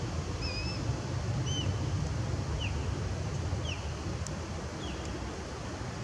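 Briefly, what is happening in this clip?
Osprey calling.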